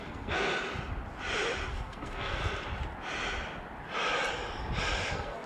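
A climber breathing hard with exertion: quick, even breaths in and out, about two a second.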